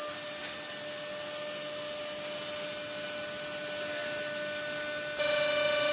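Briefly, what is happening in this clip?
Six-sided CNC panel drilling machine running.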